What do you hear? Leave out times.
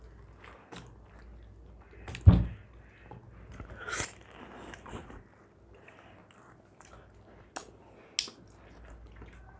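Several people biting and chewing mangoes, with scattered wet smacks and clicks and a few louder bursts of noise.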